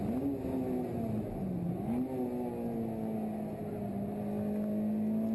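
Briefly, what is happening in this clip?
Honda Civic Type R (EP3) 2.0-litre i-VTEC four-cylinder engine heard from inside the cabin, pulling hard at high revs with its pitch slowly climbing.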